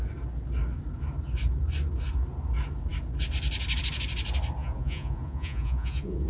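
Felt-tip marker scratching back and forth on paper, colouring in a printed square in short strokes, with a quick dense run of strokes about three and a half seconds in.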